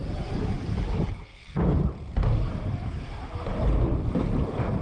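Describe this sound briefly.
BMX bike riding a jump line, heard from a helmet-mounted action camera: a steady low rumble of tyres and wind buffeting the microphone, broken by several hard thumps as the bike lands off jumps and rollers.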